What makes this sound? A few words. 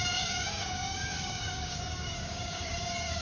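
quadcopter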